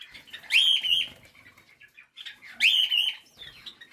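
A flock of Java sparrows calling: two bursts of sharp chirps, about a second in and about three seconds in, with softer clicks and some wing flutters between.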